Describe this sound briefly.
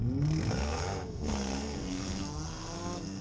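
Demolition-derby compact car's engine, heard from inside the stripped cabin, revving hard and easing off again and again, its pitch climbing and falling many times as the car drives and backs up.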